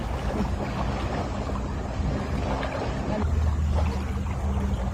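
Lake water lapping and splashing softly at the shore as people wade in, with a faint low steady hum that starts about halfway through.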